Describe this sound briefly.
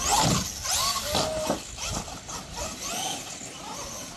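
RC monster truck's motor whining, its pitch rising and falling with the throttle.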